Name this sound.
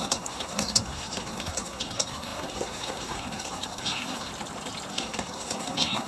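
songbird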